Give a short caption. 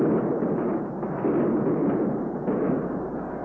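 A large football stadium crowd roaring, swelling and falling in waves, on an old 1962 film soundtrack.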